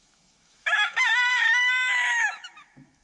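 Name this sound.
rooster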